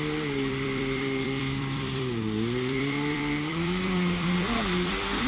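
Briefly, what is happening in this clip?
Yamaha WaveBlaster 701 jet ski's two-stroke twin engine revving up and down under hard riding, the throttle dropping off and coming back several times.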